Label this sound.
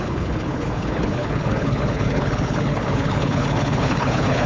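car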